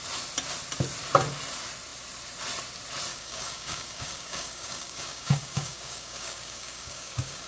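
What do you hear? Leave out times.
Ground chicken sausage and vegetables sizzling in a stainless steel pan while a spatula stirs and scrapes through them, knocking irregularly against the pan.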